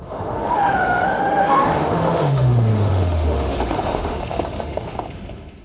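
A car pulling up: tyres squeal about half a second in, and the engine note falls as the car slows, then the sound fades away.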